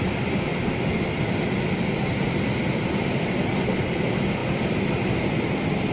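Steady hiss and low hum of an airliner cabin's air-conditioning ventilation, with the aircraft on the ground during boarding.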